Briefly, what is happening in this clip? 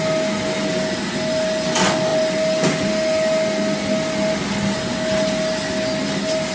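Vacuum cleaner running steadily, a continuous motor whine over a hiss of airflow.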